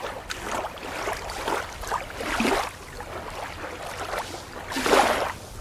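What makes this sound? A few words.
water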